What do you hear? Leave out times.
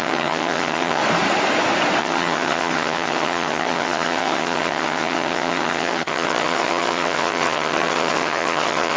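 A shallow stream running over rocks, a steady rushing and trickling of water.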